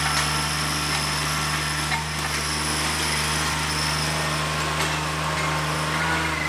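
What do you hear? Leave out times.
Small garden tractor engine running steadily as the machine drives, with a few short sharp clicks over it.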